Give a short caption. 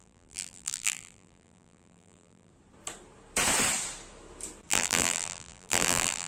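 Webley Mark VI CO2 revolvers being fired. A few light clicks come first.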